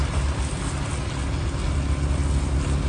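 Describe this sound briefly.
Soy-sauce marinade sizzling and bubbling in a hot grill pan of frying fish pieces as it is poured in.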